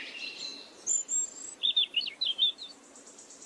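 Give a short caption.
Birds chirping in repeated bouts of quick, high twittering, with a steady, high insect-like buzz between the bouts.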